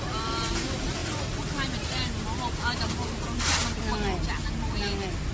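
People talking faintly over a steady low rumble.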